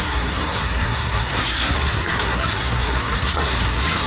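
Menudo sauce bubbling at a simmer in a frying pan on a gas stove, a steady wet crackle over a low rumble, with a few light knocks of a wooden spatula against the pan, the clearest about three and a half seconds in.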